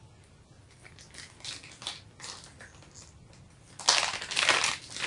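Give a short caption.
Clear plastic wrapper of a wax melt being handled and opened.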